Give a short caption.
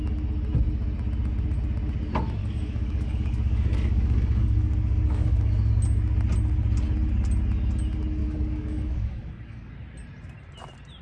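Ford F-150 pickup's engine idling steadily.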